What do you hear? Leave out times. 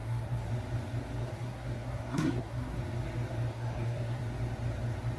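A steady low machine hum throughout.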